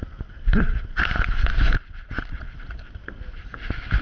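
Clicks, knocks and rubbing from a GoPro camera strapped to a basset hound, jostled as the dog moves. The clicks come thickest between about one and two seconds in, then grow sparser.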